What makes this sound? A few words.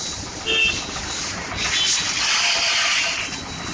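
traffic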